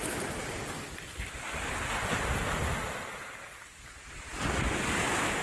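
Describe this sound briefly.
Small waves breaking and washing up a shingle beach, the surf swelling and easing a few times.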